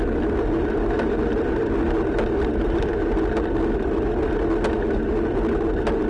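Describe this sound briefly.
Loud, steady rumbling hum with scattered light clicks: the running noise of a camera moving along a roadside path.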